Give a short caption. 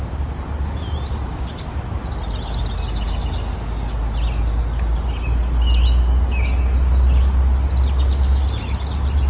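Songbirds chirping and singing, many short calls throughout.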